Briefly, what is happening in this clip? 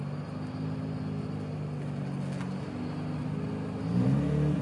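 Nissan Skyline GT-R R34's twin-turbo inline-six (RB26DETT) idling steadily.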